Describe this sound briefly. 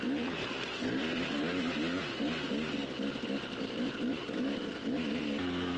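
Dirt bike engine revving up and down as the throttle is worked over rough trail.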